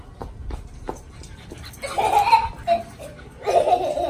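A small child laughing in short bursts, once about halfway through and again near the end, after a quieter stretch with a few faint clicks.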